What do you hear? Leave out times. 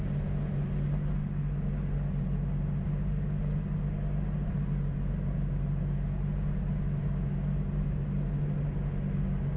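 Car engine droning steadily at a constant cruising speed, with tyre and road noise, heard from inside the cabin.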